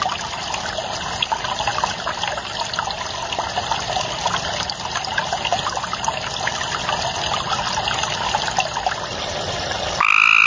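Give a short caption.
Gray treefrog calling.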